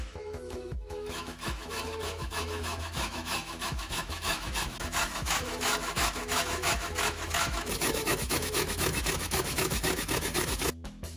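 Carrot being grated on a stainless steel box grater: a fast, even run of rasping strokes, about three a second. It starts about a second in and stops short near the end.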